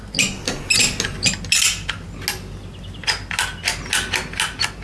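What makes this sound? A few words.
lock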